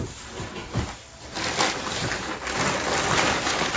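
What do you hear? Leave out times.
Packaging being handled and pulled out of a freshly opened cardboard box.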